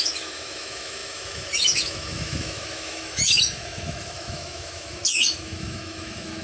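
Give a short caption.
Steady hum of the electric motor of a belt-driven gemstone drilling rig running while a badar besi pendant stone is drilled.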